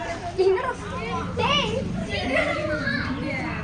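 Several children's voices chattering and calling out over one another in Tamil, high-pitched and overlapping.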